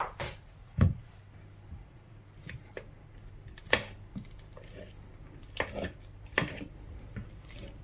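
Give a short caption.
Metal fork mashing overripe bananas in a wooden bowl.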